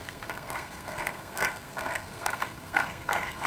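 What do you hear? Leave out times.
Hand brace turning an auger bit into a peeled wooden stick: the crackling and scraping of the bit cutting wood, in bouts of quick strokes with short pauses.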